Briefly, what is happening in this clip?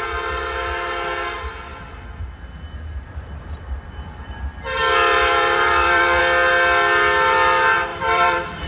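Norfolk Southern diesel freight locomotive's multi-chime air horn sounding the grade-crossing signal, long, long, short, long, as the train reaches the crossing.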